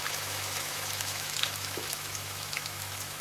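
Pakoras deep-frying in hot oil in a wok: a steady sizzle with scattered crackles and pops, over a low steady hum.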